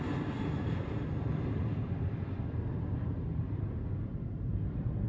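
Airplane engine rumble receding after passing overhead. The higher part of the sound fades out about one and a half seconds in, leaving a steady low rumble.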